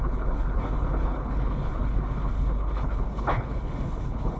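Steady road and engine rumble inside a moving car's cabin at highway speed, deep and even. A brief pitched sound cuts in about three and a half seconds in.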